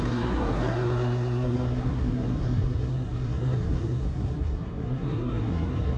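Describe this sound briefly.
Two-stroke Lambretta race scooter engine with an RB20 kit, running hard at high revs through a lap.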